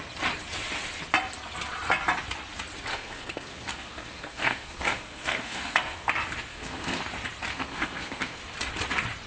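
Homemade French fries being tossed with spices by hand on a sheet of paper: irregular rustling of the paper and crisp scraping of the fries against it.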